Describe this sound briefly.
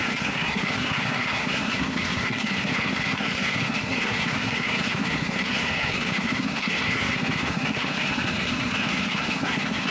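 Predator 212cc single-cylinder four-stroke gas engine on a cement mixer, running steadily at an even speed.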